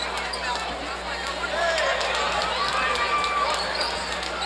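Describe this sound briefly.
Gymnasium basketball sound: crowd voices and shouting, ball bounces and short sneaker squeaks on the hardwood, over a steady electrical hum.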